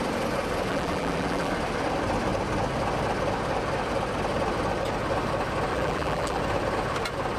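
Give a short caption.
Vintage Priestman Tiger cable excavator's engine running steadily as the machine works its bucket.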